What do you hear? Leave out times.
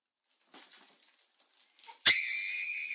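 Wrapping paper crackling and tearing as a small present is unwrapped.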